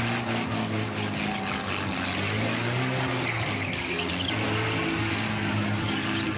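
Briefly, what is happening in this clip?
A car spinning donuts: the engine revving, its pitch rising and falling, over the continuous squeal and scrub of spinning tyres on tarmac.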